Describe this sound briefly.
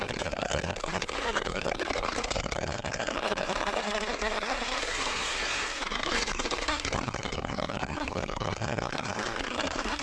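Realacc X210 racing quadcopter's brushless motors buzzing loudly. The pitch rises and falls with the throttle.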